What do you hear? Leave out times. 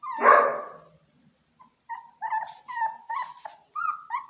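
Belgian Malinois puppies whining and yelping.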